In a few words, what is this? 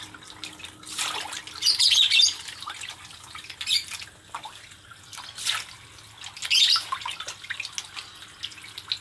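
fish splashing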